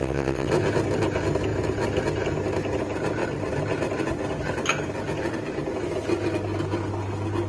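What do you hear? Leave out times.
Homemade 12 V to 220 V inverter's transformer humming and buzzing steadily under load.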